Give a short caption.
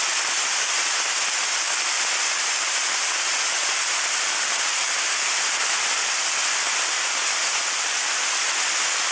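Steam jets from a commercial steam car-wash machine's spray guns hissing loudly and steadily.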